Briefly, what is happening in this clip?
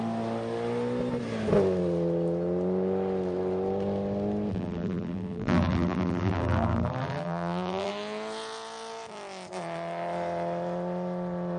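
Competition cars' engines accelerating hard on a gravel road, the pitch climbing through each gear and dropping at each change.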